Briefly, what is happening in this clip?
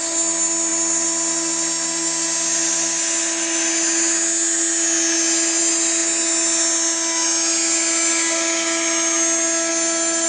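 CNC router spindle running with a steady whine as its bit cuts through a high-pressure laminate (HPL) sheet.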